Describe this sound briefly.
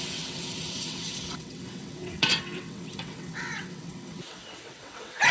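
Food sizzling as it fries in an aluminium pot.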